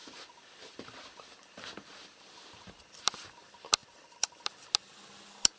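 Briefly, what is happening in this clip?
Soft pattering and shuffling as a mother cat and her two kittens move about on a carpet.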